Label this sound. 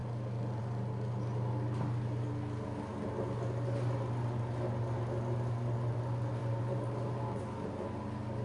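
fan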